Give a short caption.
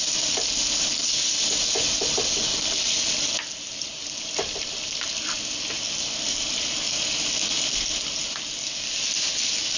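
Thin, flour-dusted pork slices sizzling in hot oil in a frying pan as they are laid in. The sizzle drops briefly early on.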